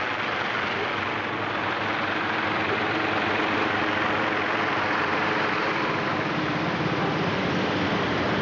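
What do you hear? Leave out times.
Police helicopter hovering low overhead, its rotor and engine making a loud, steady drone with a constant hum under it.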